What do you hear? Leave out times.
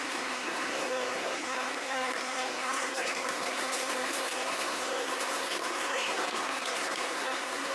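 Plastic wrapping crinkling and rustling as wrapped metal frame parts are handled and lifted out of a large cardboard box, over a steady hum.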